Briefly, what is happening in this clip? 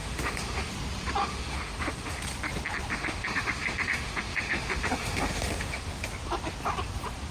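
Mallard ducks quacking: scattered calls.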